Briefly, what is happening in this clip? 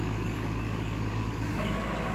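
JCB 3DX backhoe loader's diesel engine running steadily at close range while it works.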